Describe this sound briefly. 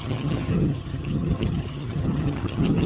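Wind buffeting the microphone of a camera on a moving bicycle: an uneven low rumble that swells and fades in gusts.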